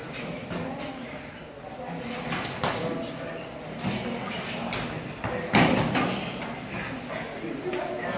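Wrestlers scuffling and thudding on a foam wrestling mat, with a sharp thump, the loudest sound, just before five and a half seconds in. Indistinct voices talk underneath.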